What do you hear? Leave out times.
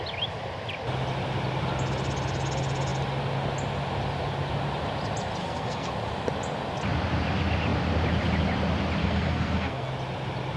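Outdoor natural ambience: small birds chirping now and then over a faint, even background with a low steady hum. The background changes abruptly a few times as the scene cuts.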